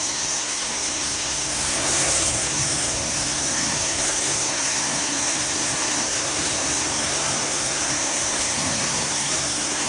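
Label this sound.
drone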